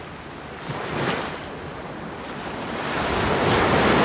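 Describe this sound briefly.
Surf-like rushing noise that swells and falls back several times.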